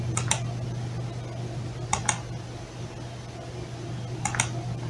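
Computer mouse clicked three times, each a quick double click about two seconds apart, over a faint low hum.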